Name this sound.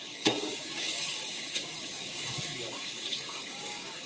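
frying pan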